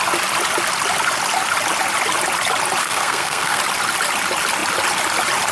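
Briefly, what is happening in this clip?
Running water, a steady, even rush with no pauses or surges.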